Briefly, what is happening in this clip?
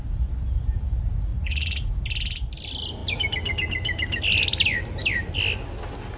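Cambodian tailorbird singing.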